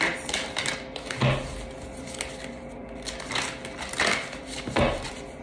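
A deck of oracle cards being shuffled and handled: a soft clatter of cards with several sharp taps, the loudest about one and a half seconds in and again near the end.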